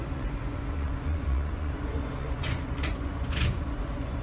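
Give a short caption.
Steady low hum of a rolled-ice-cream machine's cold plate refrigeration running, over background noise.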